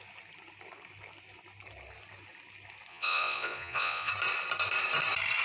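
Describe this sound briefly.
Chicken curry bubbling and spluttering in its gravy in an aluminium kadai on a gas stove as it is cooked down.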